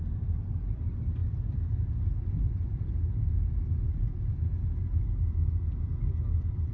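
Steady low rumble of a car driving on an unpaved gravel road, heard from inside the cabin: tyre and road noise over the engine.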